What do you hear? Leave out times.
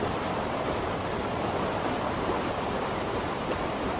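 Steady, even rushing noise of falling or running water, with no separate drops, knocks or other events standing out.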